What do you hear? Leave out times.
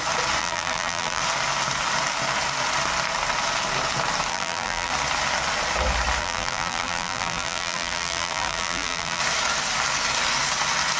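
Wet fenugreek greens frying in hot oil in a wok.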